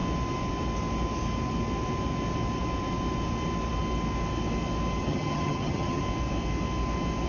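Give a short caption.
Steady cabin noise of a jet airliner in flight, heard from a window seat: a low, even rush of engines and airflow with a thin steady whine over it.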